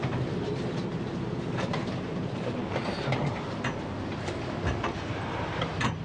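Passengers filing out of a stopped passenger-train coach, with many small knocks and clatter of footsteps and luggage over the steady hum of the train.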